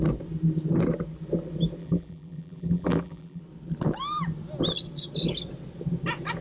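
A pet parrot calling over the steady hum of a moving boat's motor and frequent thumps. There is one arching call a little under four seconds in, then a quick run of high chattering notes, and more short squawks near the end.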